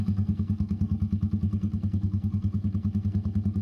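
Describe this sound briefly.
Yamaha Sniper 155's single-cylinder four-stroke engine breathing through an SC Project S1 full-system exhaust, idling with a rapid, even pulsing.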